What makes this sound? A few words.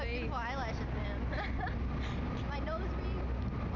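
city noise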